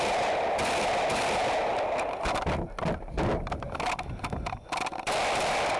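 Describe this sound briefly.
Rapid gunfire from a competitor's own rifle and pistol, fired right at a body-worn camera, so loud that the recording clips almost throughout.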